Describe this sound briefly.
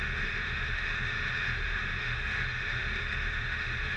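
A race car's engine idling steadily, heard from inside the cockpit as a low, even rumble with a steady hiss above it and no revving.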